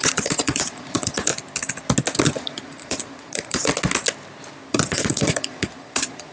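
Typing on a computer keyboard: quick runs of keystrokes with short pauses about two and a half and four and a half seconds in.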